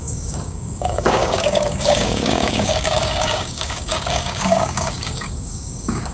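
Liquid herbicide concentrate pouring from a plastic jug into a plastic measuring cup. It starts about a second in and tapers off about a second before the end.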